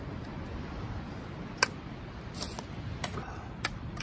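A utensil clicking and tapping against a metal camping pot while noodles are stirred: about six sharp, short ticks, starting a little under two seconds in, over a low steady background hiss.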